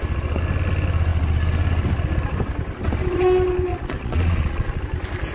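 Steady low hum of a motor vehicle's engine running, with a brief pitched tone about three seconds in.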